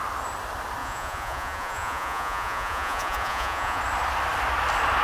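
A vehicle approaching: an even rushing noise that grows steadily louder. Faint, short, high chirps repeat about once or twice a second over it.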